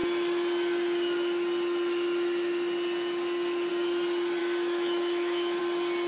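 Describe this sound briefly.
Rotovac rotary carpet-extraction wand running over carpet under vacuum.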